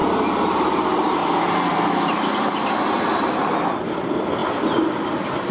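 A MAN dump truck's diesel engine running steadily as the truck drives, a continuous drone.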